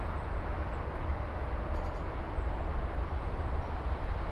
Diegem, the abandoned house.
Diegem, la maison abandonnée.
Machelen, Belgium, 25 November 2008